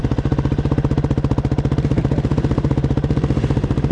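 Off-road motorcycle engine running steadily at low revs, a rapid, even chugging of firing pulses.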